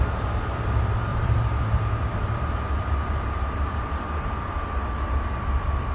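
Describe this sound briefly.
Vevor diesel heater's blower fan running with a steady high whine over a low rumble.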